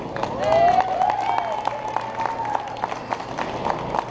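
Sparse, scattered clapping from a small audience, over a steady faint tone, with a brief voice about a second in.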